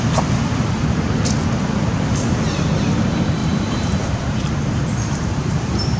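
Steady low rumbling background noise, with a few faint clicks.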